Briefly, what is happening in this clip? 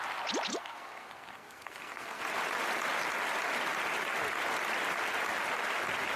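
Audience applauding, with many individual claps.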